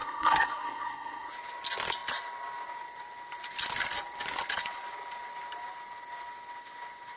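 Light clicks and taps of hand tools and a pen-style soldering iron being handled and set in its stand during PCB soldering, over a faint steady high-pitched whine.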